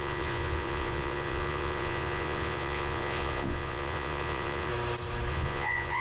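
A steady mechanical hum, a small motor running with a constant low drone and a few fixed tones. Near the end a rooster starts to crow.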